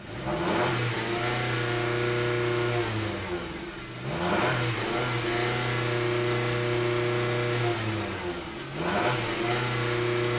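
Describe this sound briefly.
2007 Dodge Caliber's four-cylinder engine.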